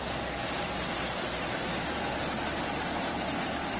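British Rail Class 50 diesel locomotive passing close by hauling a train, its engine running with steady loud noise throughout.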